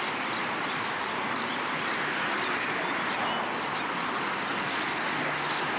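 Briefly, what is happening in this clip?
Steady rush of city traffic.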